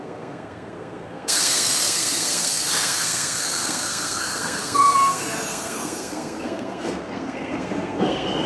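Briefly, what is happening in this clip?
New York City Subway R62A train.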